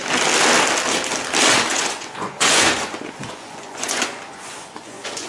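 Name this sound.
wrapping paper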